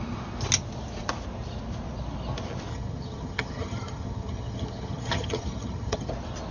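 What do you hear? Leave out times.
Scattered clicks and clinks of hand tools and fingers working at the hose clamp on a Mazda Miata's intake crossover tube, over a faint steady background.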